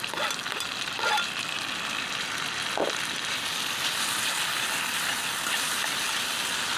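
Chopped tomatoes and green chillies dropped into hot oil with golden-brown onions in a pan, starting a sudden loud sizzle that carries on steadily. Utensils click and knock against the pan as the vegetables are stirred, with one sharper knock about two and a half seconds in.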